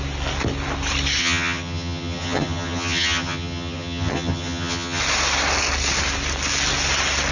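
Thick soap lather being squeezed and worked with a sponge by a rubber-gloved hand: wet squishing and fine crackling of foam, with three sharp pops about a half, two and a half and four seconds in. A steady low hum runs underneath.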